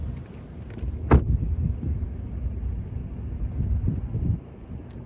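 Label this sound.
car door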